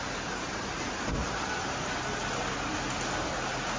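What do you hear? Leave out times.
Steady background noise of a car workshop.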